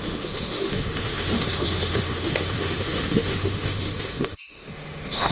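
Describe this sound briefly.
Chicken curry simmering with a steady hiss in a clay pot over a wood fire, a wooden spoon stirring it with a few light knocks.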